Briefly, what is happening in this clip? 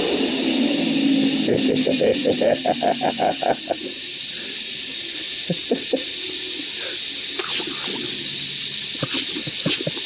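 Garden hose pistol-grip spray nozzle hissing steadily as it sprays a jet of water.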